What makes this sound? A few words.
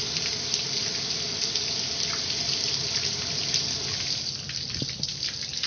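water spray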